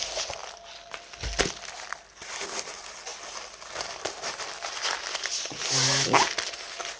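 Paper and a thin plastic bag being handled: a sheet of paper rustling as it is folded, and plastic crinkling. About six seconds in there is a short pitched sound, the loudest moment.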